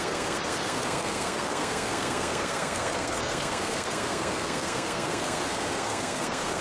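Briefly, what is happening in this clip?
Steady rain, an even hiss with no single drops, thunder or other events standing out.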